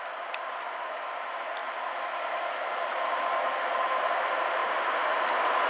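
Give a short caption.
Heritage passenger train passing at speed, led by a Renfe 289 electric locomotive with historic coaches behind.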